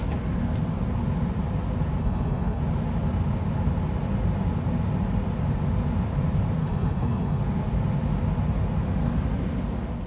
Sound effects > Objects / House appliances
HVAC Closet Door Open and Close
An HVAC closet door is opened, revealing the loud sound of the system running, and then the door is closed.